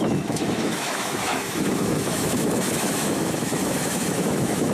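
Amphibious tour bus driving into and ploughing through water, throwing up a splashing bow wave, under heavy wind buffeting on the microphone; loud and steady throughout.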